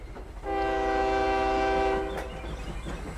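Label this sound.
horn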